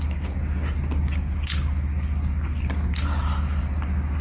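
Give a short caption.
A person chewing a hand-fed mouthful of chili chicken with rice close to the microphone: scattered sharp mouth clicks.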